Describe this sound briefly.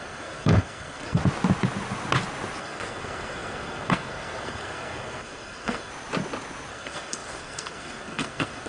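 Irregular knocks, clunks and clicks of hard plastic storage cases being carried, set down and handled, and of a small folding table being unfolded.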